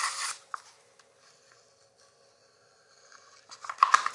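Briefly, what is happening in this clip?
Scratchy rustling and scraping of paper and sand being handled, coming in short spells.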